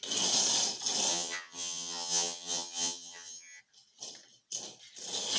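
Eraser scrubbing back and forth on a chalkboard, in repeated rough rubbing bursts with short pauses between them. A child's brief vocal sound comes near the end.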